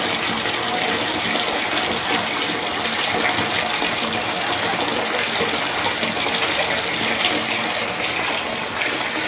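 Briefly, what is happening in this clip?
Water running steadily into a bathtub: a constant gushing hiss.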